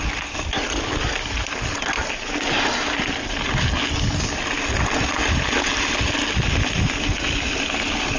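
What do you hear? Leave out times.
Mountain bike riding a dirt singletrack: tyres rumbling over the ground and the bike rattling, with sharp clatters over bumps here and there.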